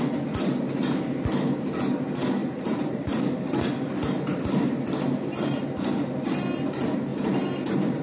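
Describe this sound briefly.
Automatic programmable mortar mixer running at fast speed in the final stage of an EN 196-1 mixing cycle, its paddle churning cement mortar in a steel bowl.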